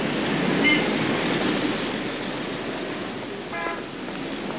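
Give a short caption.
City street traffic noise.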